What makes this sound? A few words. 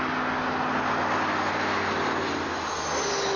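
road traffic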